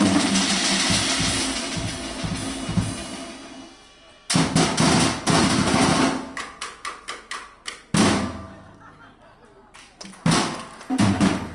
Bumerang band (Zagreb), HR, gig.
You can hear marimbas and various percussion instrument in a medieval solid rock amphitheater with a wooden roof.